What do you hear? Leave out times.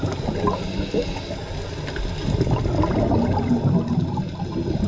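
Muffled underwater noise through a camera housing: a scuba diver's regulator exhaust bubbling in long stretches.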